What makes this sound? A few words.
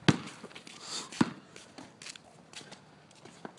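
footsteps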